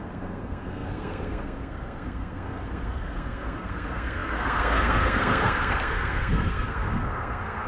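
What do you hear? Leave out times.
Wind rumbling on the microphone of a handlebar-mounted camera on a moving bicycle.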